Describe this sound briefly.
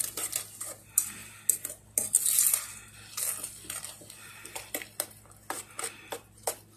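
Metal spoon stirring elderberry pie filling in a metal mixing bowl: irregular clinks and scrapes of the spoon against the bowl.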